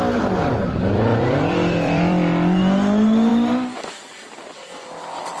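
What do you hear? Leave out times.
Ford Escort Mk2 rally car's engine revving hard through tight turns.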